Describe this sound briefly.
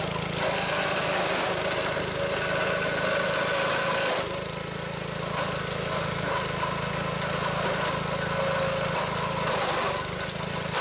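Briggs & Stratton 344 cc engine of a self-propelled walk-behind brush mower running steadily under load, as its mulching blades cut through tall grass and brush. Woody stems crackle and snap in the blades.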